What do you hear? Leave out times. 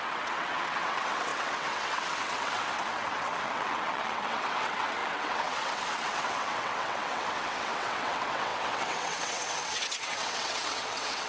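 Road traffic on a busy city street.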